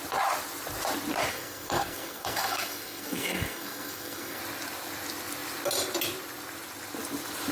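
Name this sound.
stirring pan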